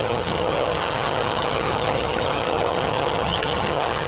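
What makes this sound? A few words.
water splashing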